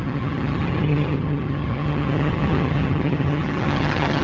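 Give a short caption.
Flatbed tow truck's engine running steadily under load while its winch drags a car up the tilted bed.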